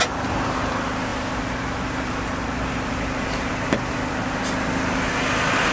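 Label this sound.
street ambience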